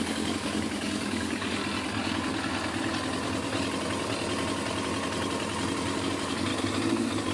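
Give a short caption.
Suzuki GSX-R1100 WP's liquid-cooled inline-four, breathing through a full Yoshimura exhaust, is started on the button and catches at once.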